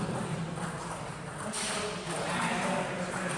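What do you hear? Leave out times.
Table tennis balls clicking off bats and the table in rally play, over people talking in the background of a hall.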